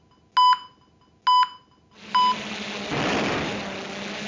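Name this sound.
building demolition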